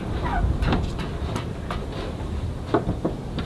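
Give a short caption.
Milk squirting from a cow's teats in short, irregular spurts as they are stripped by hand, the first milk drawn to get it flowing before the milking machine goes on.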